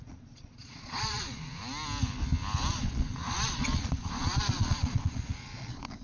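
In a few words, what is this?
dirt bike engine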